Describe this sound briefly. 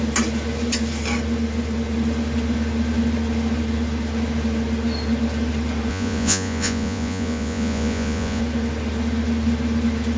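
A steady low mechanical hum.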